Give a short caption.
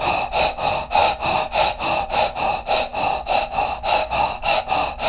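A woman breathing quickly through a rounded mouth, inhale and exhale of equal length in a steady, even rhythm: a paced breathwork exercise.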